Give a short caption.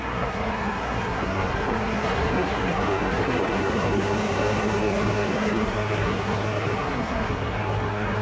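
Road traffic: a steady wash of passing vehicles.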